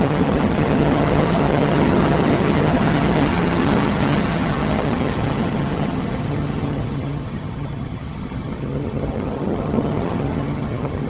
Sound of the waves, wind, Wave impact produces rolling stones
Zoom H2n MS+XY